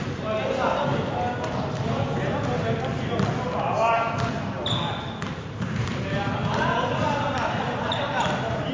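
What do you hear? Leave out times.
Basketball game sounds in a large indoor hall: a ball bouncing on the court now and then, under players' and spectators' voices calling out.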